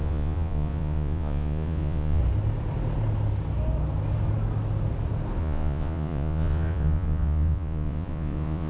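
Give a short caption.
City street ambience: a steady low rumble of road traffic.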